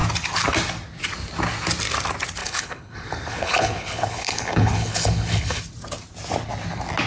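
Paper catalogue pages being handled and turned: irregular rustling and crinkling with sharp crackles.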